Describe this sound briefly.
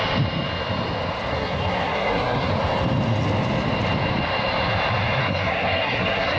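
Airbus A319's twin jet engines running at taxi power while the airliner rolls slowly along the runway and turns. The sound is a steady low rumble with a few held high whining tones from the engine fans.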